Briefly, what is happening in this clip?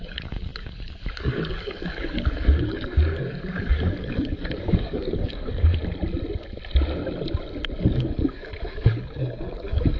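Underwater sound picked up by a camera held below the surface while snorkelling: muffled water movement and gurgling, with irregular faint crackles.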